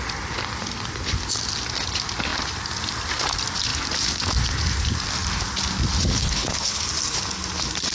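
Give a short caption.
Footsteps crunching through dry grass and loose stony ground, with scattered crackles and rustles.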